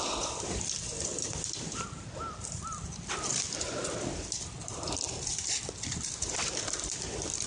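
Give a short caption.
Dry dead grass and twigs rustling and crackling as a dog's paws and a person's steps push through brush, with many small sharp snaps of stems.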